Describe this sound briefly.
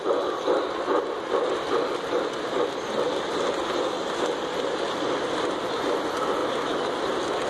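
Model trains running past on a layout.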